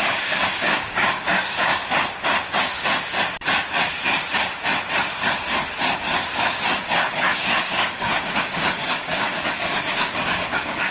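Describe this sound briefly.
Two narrow-gauge Mikado steam locomotives, a K-37 leading a K-36, climbing a grade.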